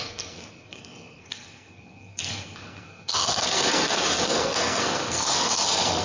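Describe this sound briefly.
Crinkling of a foil snack packet and crunching of puffed corn snacks being eaten.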